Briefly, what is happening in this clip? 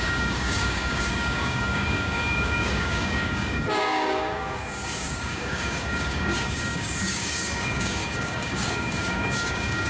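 Freight train's hopper cars rolling past close by, a continuous rumble with wheel clatter.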